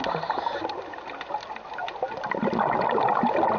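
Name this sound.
scuba bubbles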